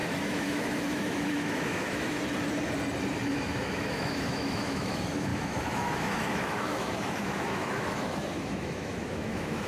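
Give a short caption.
A train running past on the rails with wheel clatter.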